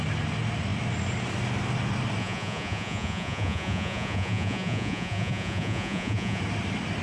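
Steady low rumble of outdoor traffic noise, with no distinct events.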